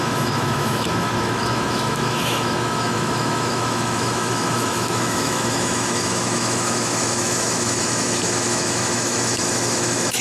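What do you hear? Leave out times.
A few small plastic clicks from a windshield wiper blade's adapter being fitted on its metal arm.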